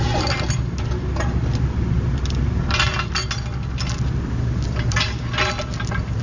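Steel hoist chain clinking and rattling as it is handled and hooked to a bulldozer final drive carrier, in short clusters at the start, about three seconds in and again around five and a half seconds, over a steady low shop hum.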